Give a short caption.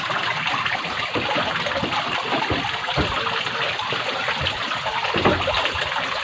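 Steady trickle of running water, an even splashing hiss.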